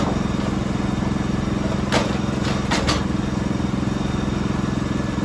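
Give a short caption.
Norwood HD36 portable sawmill's engine running steadily.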